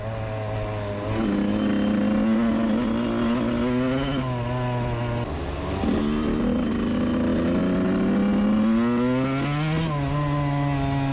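Suzuki RM85's 85cc two-stroke single-cylinder engine being ridden: the revs fall and pick up again a few times, then climb steadily and drop sharply about nine and a half seconds in.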